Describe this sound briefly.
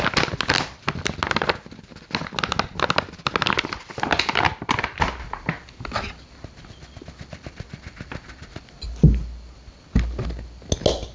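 Close-miked food-prep handling sounds.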